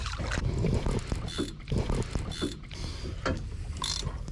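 Irregular sharp knocks and clicks of tackle and gear against the boat, over wind rumbling on the microphone, with water splashing at the boat's side at the start.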